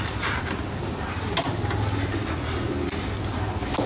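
Kitchen scissors snipping a red chili over a wooden mortar: a few separate sharp clicks, the loudest near the end, over a steady low hum.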